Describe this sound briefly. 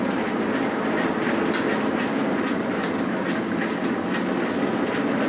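Old watermill's gearing running: a large toothed wheel turning with a steady mechanical rumble and light, irregular clicking.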